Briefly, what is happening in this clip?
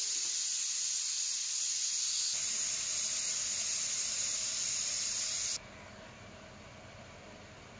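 Rice boiling hard in water in a pan, a loud steady bubbling hiss.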